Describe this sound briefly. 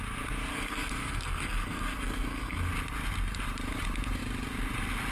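Dirt bike engine running at low revs on a gravel track, its pitch shifting slightly with the throttle, over a steady hiss of tyres and wind and scattered sharp ticks of gravel.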